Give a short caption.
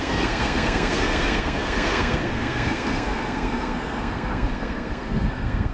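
Sistemi Territoriali E483 electric locomotive hauling a train of hopper wagons, passing close by: a dense steady rumble of wagons and wheels clicking over the rail joints.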